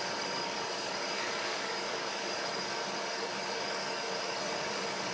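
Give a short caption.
A few light clicks.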